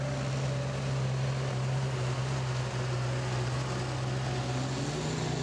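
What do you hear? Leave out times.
Pulling tractor's diesel engine running at a steady speed.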